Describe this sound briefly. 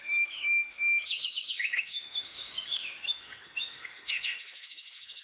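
Birds singing and chirping loudly.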